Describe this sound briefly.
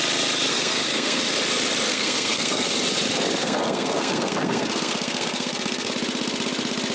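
Bolens garden tractor engine running steadily while the tractor drives along.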